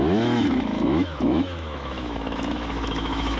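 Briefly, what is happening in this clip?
Dirt bike engine being ridden.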